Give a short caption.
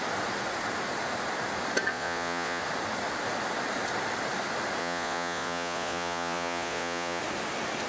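Heavy rain falling steadily in a storm, a dense, even hiss.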